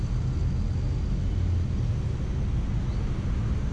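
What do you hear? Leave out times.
Tamiya Dual Rider radio-controlled trike's electric motor and gears whining high.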